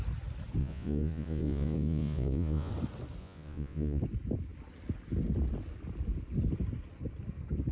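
Wind buffeting a phone microphone in uneven gusts on a moving boat, over water washing past the hull.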